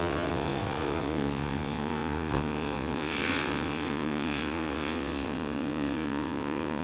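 Several racing sport-truck engines running hard together as the pack goes by, a steady dense engine drone. A single sharp click about two seconds in.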